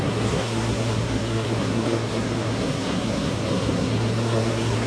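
Steady low hum and rush of a New York City subway train standing at the station platform with its doors open, its on-board equipment running with a constant low drone.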